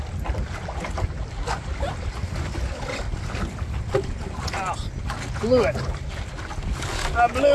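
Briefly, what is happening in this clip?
Wind buffeting the microphone, over choppy water slapping against a small aluminum boat's hull.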